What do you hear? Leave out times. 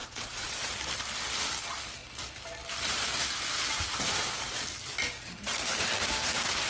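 Plastic packaging bag crinkling and rustling while a candy machine's heavy base is handled and pulled out of it.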